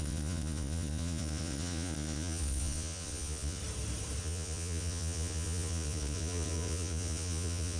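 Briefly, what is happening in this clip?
Kenworth W900 semi truck's diesel engine running as the truck drives slowly, heard from inside the cab.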